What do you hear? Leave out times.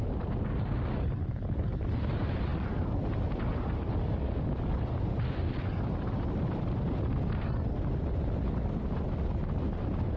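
Wind buffeting hard on the microphone of a moving motorcycle, a loud, gusty rumble with the bike's engine and tyre noise underneath.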